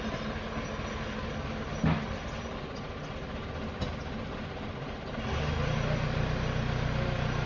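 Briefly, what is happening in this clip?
A JCB backhoe loader's diesel engine running steadily.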